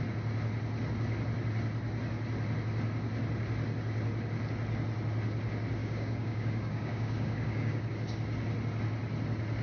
Sound effects > Objects / House appliances
My washer and dryer running at the same time and creating a composite rhythm. Recorded on my iPhone 15 Pro and edited in Logic Pro X.
electric, household